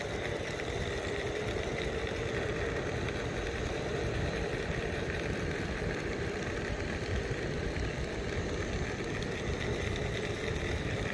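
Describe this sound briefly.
Onewheel electric skateboard rolling on asphalt: a faint hub-motor whine that slowly rises and falls with speed over a steady low rumble of wind and tyre noise.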